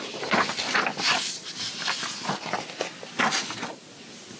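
Paper being handled as a fresh sheet is brought out: a run of short rustles, scrapes and light knocks that stops a little before four seconds in.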